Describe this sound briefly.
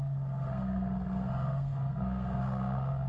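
Sea-Doo personal watercraft engine running steadily on the water, its note shifting now and then between a higher and a lower pitch as the throttle changes, with wind and water noise.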